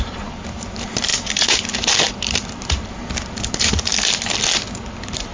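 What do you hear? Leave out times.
Football trading card pack wrappers being torn open and crinkled by hand: an irregular run of sharp rips and rustles.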